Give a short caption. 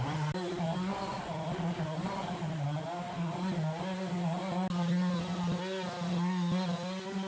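Gasoline chainsaw running at high revs and cutting into a large log, its engine pitch dipping and recovering under load.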